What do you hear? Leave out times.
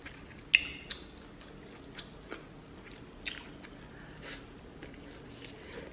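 A person chewing and smacking while eating sauce-covered seafood close to the microphone, with scattered wet mouth clicks.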